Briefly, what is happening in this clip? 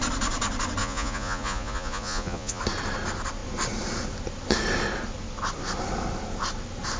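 Fineliner pen drawing on paper: faint, short strokes of the tip across the sheet, coming in quick runs with brief pauses between them.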